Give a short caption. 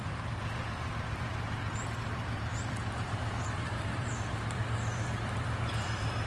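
Empty coal train rolling by: a steady low rumble of diesel locomotives and rail cars that slowly grows louder.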